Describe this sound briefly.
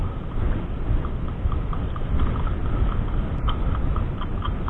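Metal spoon stirring thick mayonnaise-based tartar sauce in a plastic bowl: faint wet squishing.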